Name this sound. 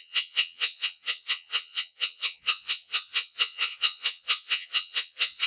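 clock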